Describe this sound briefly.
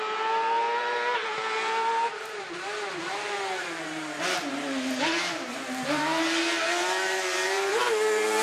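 Racing-car engines revving hard and falling back over and over as the cars accelerate and brake between slalom cones, with tire noise.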